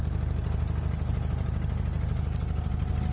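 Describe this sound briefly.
Dubai Creek abra water taxi's inboard diesel engine running steadily under way, a loud low drone with a rapid, even pulse.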